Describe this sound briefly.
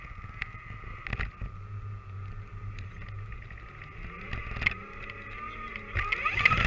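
Danchee RidgeRock RC truck's electric motor and gears whining steadily as it drives through snow, heard from a camera riding on the truck, with scattered sharp knocks and rattles as it bumps along.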